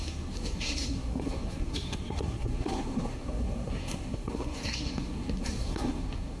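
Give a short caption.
Tennis rally on a hardcourt.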